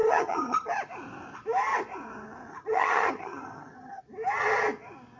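Bull bellowing in a run of short, repeated calls, about one a second, each rising then falling in pitch.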